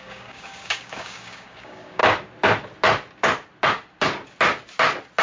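Claw hammer blows knocking apart wooden kitchen cabinetry during demolition: one knock, then a steady run of about nine strikes at roughly two and a half a second.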